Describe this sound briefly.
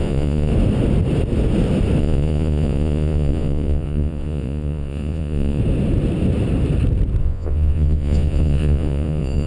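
Wind noise from the airflow over the microphone in gliding flight: a steady, heavy rushing that swells and eases.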